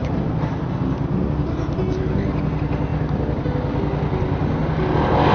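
Motorcycle engine running at low speed with road and wind rumble, as heard on the rider's own bike; near the end it gets louder and rises in pitch.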